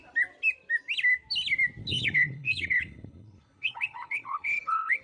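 White-rumped shama (murai batu) singing loudly: a fast run of clear whistled notes sliding up and down, then a short break a little past the middle, then a second run.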